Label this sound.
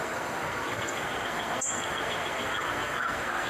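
kingfisher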